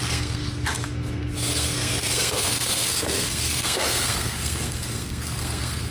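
Dry fall leaves rustling and crackling as a jute sack full of them is handled, louder from about one and a half seconds in, with a few sharper crunches.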